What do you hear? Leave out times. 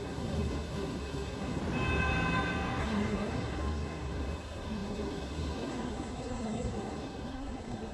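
A train running past with a steady rumble.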